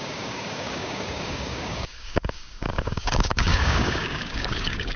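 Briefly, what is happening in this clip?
Steady rush of a waterfall pouring into a pool.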